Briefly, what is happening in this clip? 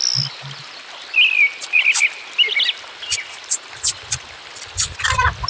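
Birds chirping in the background.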